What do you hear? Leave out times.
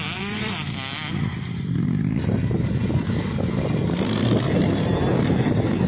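Motocross dirt bike engines running hard around a dirt track, their pitch rising and falling over and over as the riders accelerate, shift and back off through the corners.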